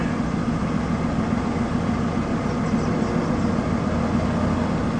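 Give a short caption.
Road vehicle engine idling with a steady low drone, with a few faint brief chirps now and then.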